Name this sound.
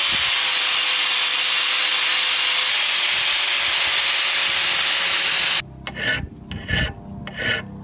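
sanding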